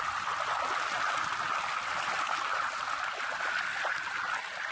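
Shallow, muddy river water rushing over stones and gravel, a steady running-water sound.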